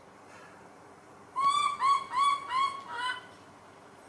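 Baby macaque giving a run of five short, high coo calls in quick succession, starting about one and a half seconds in, each rising slightly and then dropping.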